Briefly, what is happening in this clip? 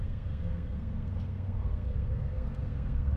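A steady low rumble of background noise, with no clear events over it.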